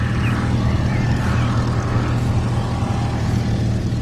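ICP Savannah S ultralight's propeller engine droning steadily as the plane climbs away after take-off.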